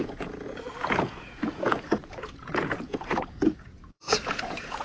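Small waves slapping and lapping irregularly against the hull of a Sea-Doo Fish Pro jet ski, with no engine running. The sound cuts out for a moment about four seconds in.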